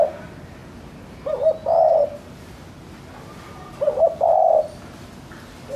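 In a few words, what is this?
dove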